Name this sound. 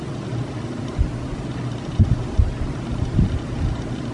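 room tone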